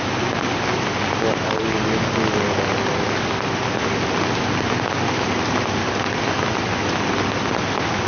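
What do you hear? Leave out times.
Steady rain falling, an even hiss with many irregular sharp drop impacts close by.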